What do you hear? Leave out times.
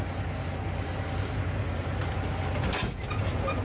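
Diesel engine of a semi tractor idling steadily.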